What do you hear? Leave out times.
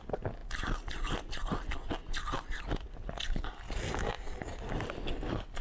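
Close-miked biting and chewing of crumbly, frosty ice.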